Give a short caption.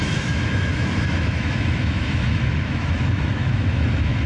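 Jet airliner engines running loud and steady at close range, a continuous low-heavy noise with no break.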